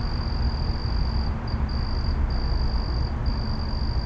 Recorded with Sound Devices 633 and Lom USIs
Travis County, Texas, United States of America, 24 March 2020